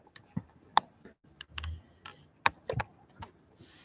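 Handling noise from the camera being set up: irregular sharp clicks and taps of fingers on the device, with a brief rustle of clothing near the end.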